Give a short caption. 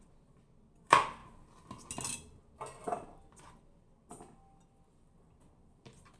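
Irregular sharp knocks and clatters of a chef's knife on a plastic cutting board as celery stalks are cut and handled, about six separate sounds with quiet gaps between.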